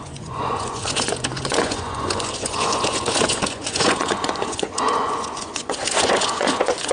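Clear plastic blister packaging crinkling and tearing, with irregular crackles and clicks, as plastic fuel-line disconnect tools are worked out of it.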